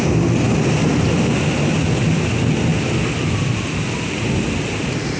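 Heavy rain and strong wind of a severe thunderstorm, with gusts buffeting the microphone in a steady, loud rush.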